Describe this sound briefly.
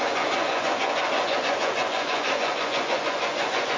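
Steam train pulling away.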